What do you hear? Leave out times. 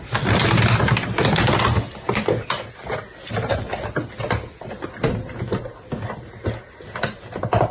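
Basset hound with its head inside a plastic dog food bag, rustling the bag and crunching kibble in a run of irregular clicks and crackles.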